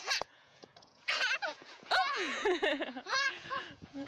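A toddler's voice: several short wordless squeals and shouts, high-pitched and swooping up and down, the longest one around the middle.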